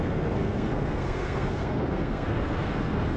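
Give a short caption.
A vehicle engine running while moving, over steady wind and road rumble on the microphone.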